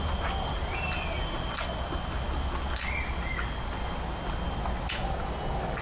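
A person chewing a mouthful of rice and vegetables, with a few sharp, short mouth clicks and smacks scattered through it. The loudest comes about four and a half seconds in. A faint steady hum and high hiss lie behind.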